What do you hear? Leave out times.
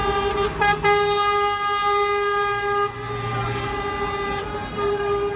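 Lorry air horns blaring as trucks in a convoy pass, several steady horn tones overlapping in long held blasts with brief gaps, over the low running of the trucks' diesel engines.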